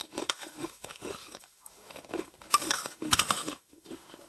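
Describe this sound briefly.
Close-miked eating.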